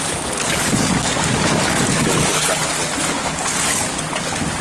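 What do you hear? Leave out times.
Wind blowing on the microphone over lake water washing against the pier: a steady rushing hiss that swells now and then.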